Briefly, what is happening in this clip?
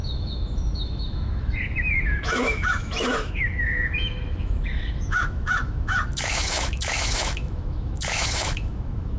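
Birds chirping in short repeated phrases.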